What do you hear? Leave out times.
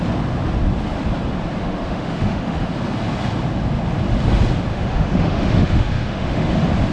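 Wind buffeting the microphone over the steady rush of ocean surf, swelling a few times.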